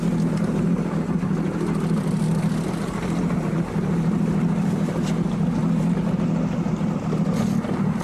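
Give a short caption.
Fishing boat's engine running steadily at low revs, a constant low hum.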